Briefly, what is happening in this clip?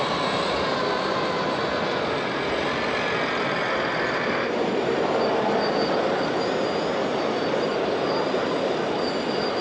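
Radio-controlled model trucks and a model hydraulic timber crane working amid steady exhibition-hall noise.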